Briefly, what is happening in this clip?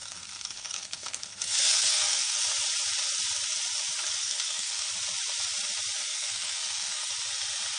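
Chopped vegetables (shredded carrots, bell peppers) hitting hot oil in a stainless steel pan: light crackling.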